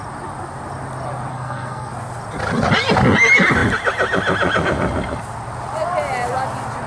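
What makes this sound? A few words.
horse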